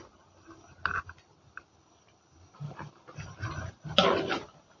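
A spoon scraping and stirring through coconut-milk curry in a large metal wok, in irregular strokes, the loudest about three and a half seconds in.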